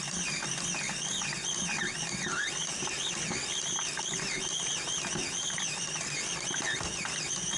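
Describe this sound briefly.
Casdon toy Hoover Electron 1100 washing machine turning its drum, its suspension squeaking over and over in quick rising and falling squeals over a steady hum.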